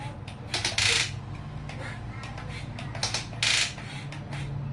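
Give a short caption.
Huina 1550 remote-control excavator working in sand.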